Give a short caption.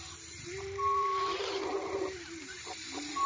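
Remote-control Volvo A40G articulated dump truck's sound module sounding reversing beeps.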